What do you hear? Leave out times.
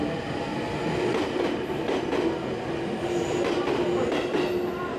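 E653 series electric train pulling away from the platform.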